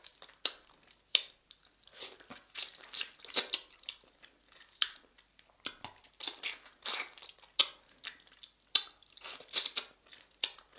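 Close-miked wet chewing, lip-smacking and sucking of someone eating sauce-covered rotisserie chicken: sharp, irregular smacks several times a second.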